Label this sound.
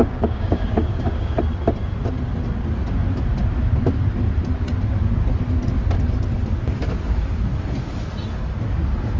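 cleaver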